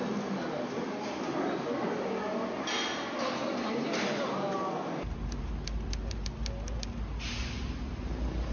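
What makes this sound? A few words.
voices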